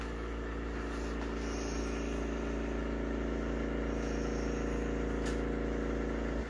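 Light 'N' Easy robot vacuum cleaner running, a steady, rather quiet motor hum with several steady tones. The tones cut off suddenly near the seven-second mark while a low hum goes on.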